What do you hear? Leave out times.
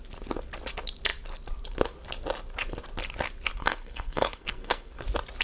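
Close-miked chewing and biting of sauce-glazed chicken wings, with a dense run of wet mouth clicks and smacks. A few longer, louder rasping noises come through.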